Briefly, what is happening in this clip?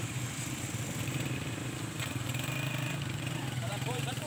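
Small motorcycles passing one after another at low speed, their engines running steadily.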